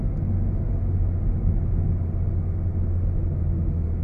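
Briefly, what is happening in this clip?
In-cabin sound of a VW Golf VII GTI Performance's 2.0-litre turbocharged four-cylinder.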